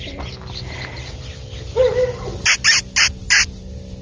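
A bunch of long fresh grass shaken close to the microphone: four quick, loud rustling swishes in about a second, near the end.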